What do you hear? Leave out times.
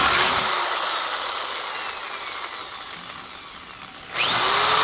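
Corded electric drill boring holes into the edge of an A-frame camper's roof panel, which has a styrofoam core.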